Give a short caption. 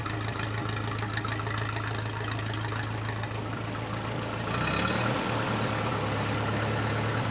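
Grey Ferguson tractor's four-cylinder engine catching almost at once and running at a steady idle.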